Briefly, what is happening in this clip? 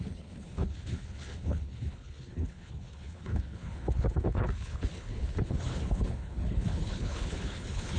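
Extreme rear-flank downdraft winds buffeting and shaking a car, heard from inside as a low, gusting rush of wind noise, which the chaser puts at 60 mph plus.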